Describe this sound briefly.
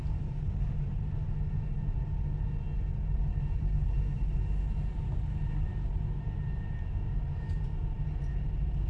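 Dubai Metro train in motion, heard from inside the carriage: a steady, loud low rumble with a faint steady whine above it.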